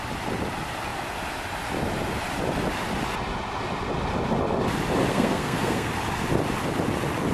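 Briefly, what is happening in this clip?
Asakura's three linked wooden irrigation waterwheels turning, water splashing and pouring steadily from their buckets back into the channel. Wind buffets the microphone.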